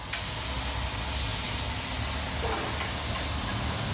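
Steady hiss of steam and cooking from a pot on a street-stall burner.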